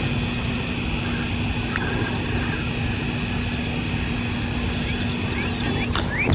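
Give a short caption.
Steady low hum of a maintenance-of-way rail machine's engine running at idle.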